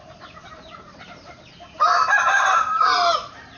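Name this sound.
rooster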